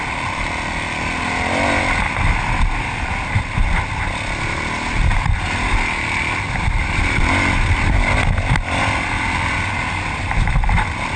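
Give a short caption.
Yamaha WR450F single-cylinder four-stroke dirt bike engine under hard riding, its pitch rising and falling over and over as the throttle is worked, with a rumble of wind and ground noise on the helmet-mounted camera. There are a couple of sharp knocks.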